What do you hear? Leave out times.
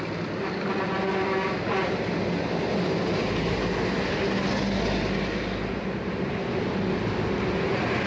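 Street traffic: engines of passing vehicles, growing louder over the stretch.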